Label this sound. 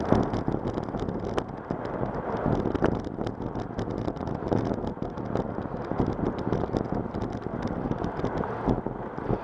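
wind noise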